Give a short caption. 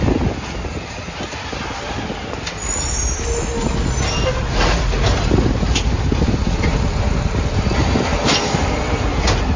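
Front-loading garbage truck driving, heard from inside its cab.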